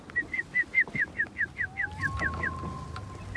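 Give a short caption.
Bald eagle calling: four runs of quick, high piping notes, each run ending in a few falling notes.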